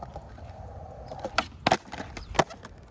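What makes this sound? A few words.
skateboard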